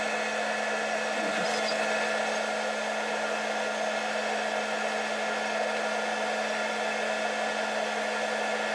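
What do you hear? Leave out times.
Heat gun running steadily.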